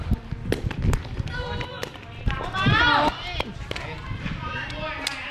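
Sharp taps of a shuttlecock being kicked back and forth in a rally, mixed with quick footsteps on the court. Players shout out a couple of times mid-way.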